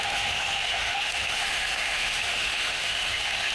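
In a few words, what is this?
frying food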